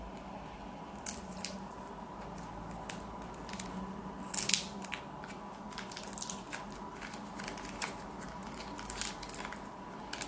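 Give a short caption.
Foil packet of modelling dough crinkling as soft white dough is pinched out of it and pressed into a thin plastic mould, in irregular crackles and small taps. A faint steady hum runs underneath.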